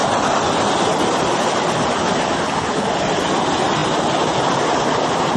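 Steady rush of a stream's water pouring over a rock slab at the top of a waterfall.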